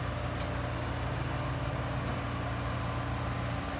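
Diesel engines of two tractors, a Sonalika DI-55 and a New Holland 3630, running steadily under heavy load as they pull against each other chained together in a tug-of-war.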